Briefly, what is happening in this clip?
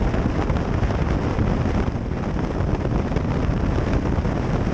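Motorcycle riding at speed: a loud, steady rush of wind on the microphone, mixed with road and engine noise.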